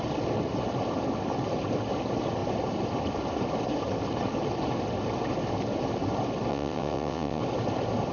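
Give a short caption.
Steady, even outdoor background noise, strongest in the low and middle range, with no bird calls or other distinct sounds standing out.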